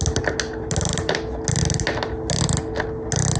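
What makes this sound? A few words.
watch bezel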